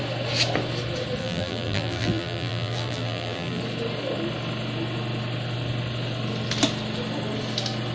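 Steady low mechanical hum, like a small motor or fan running, with a few short light clicks and taps over it.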